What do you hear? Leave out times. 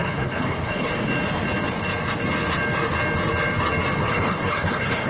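Budd stainless-steel passenger cars of VIA Rail's 'The Canadian' rolling past, wheels clicking over the rail joints, while a level crossing bell rings steadily.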